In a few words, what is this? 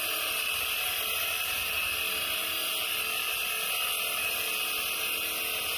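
paint sprayer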